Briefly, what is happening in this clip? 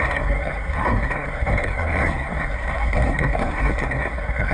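Water rushing and splashing past the hulls of a NACRA F18 catamaran sailing fast, with wind buffeting the microphone in an uneven rumble.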